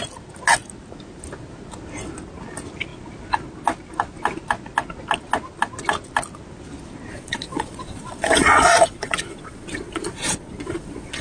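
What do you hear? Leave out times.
Metal spoon clinking and scraping against a metal camping pot while eating, with chewing. It comes in runs of quick ticks and in short scrapes.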